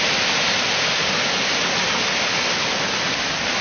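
Floodwater of a swollen brook pouring over a small waterfall: a loud, steady rush of churning white water.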